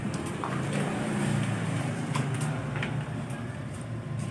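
Clear plastic packaging being handled, with a few sharp crinkles and clicks, over a steady low engine-like rumble.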